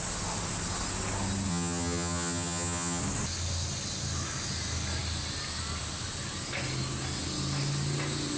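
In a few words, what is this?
crow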